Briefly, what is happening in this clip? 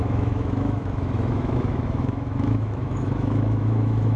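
Kymco 300 quad's engine running under throttle on a trail ride, its pitch rising and falling with the throttle.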